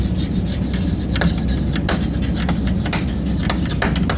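Chalk writing on a blackboard: faint scratching with a handful of sharp, separate taps of the chalk against the board, over a low room hum.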